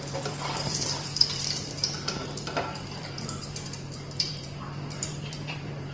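Strips of bread dough deep-frying in hot oil in a wok, a steady sizzle, with a few sharp metal clinks as the wire strainer and chopsticks knock against the wok.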